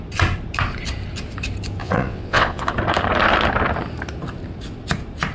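Kitchen tongs clicking and scraping irregularly against a nonstick frying pan while stirring frozen cauliflower rice. About two and a half seconds in comes a soft, brief rustle as more cauliflower rice is shaken in from its bag.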